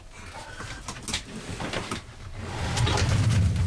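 A wooden under-seat drawer being pulled open with scattered knocks and clicks, then a low rumble as it slides out, loudest near the end.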